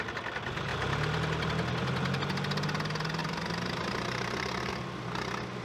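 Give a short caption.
Diesel engines of a John Deere 5036 D and a Hindustan HWD50 tractor pulling hard against each other on a chain in a tug-of-war, with a fast, clattering diesel knock.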